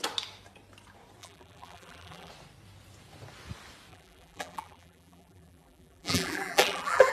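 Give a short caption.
A few light, sharp clicks and taps.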